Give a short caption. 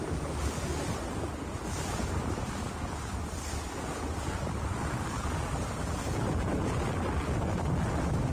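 Wind rushing over the microphone on the deck of a moving river cruise boat, with a low rumble underneath.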